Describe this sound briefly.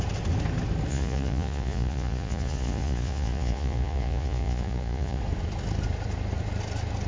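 Single-engine light aircraft's piston engine and propeller droning steadily as the plane taxis, heard from inside the cockpit.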